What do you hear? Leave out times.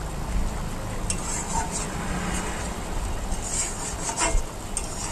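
A metal spatula stirring and scraping through bubbling fish gravy in a wok.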